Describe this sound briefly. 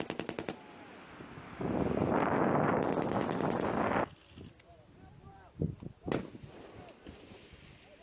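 Automatic machine-gun fire on a live-fire range.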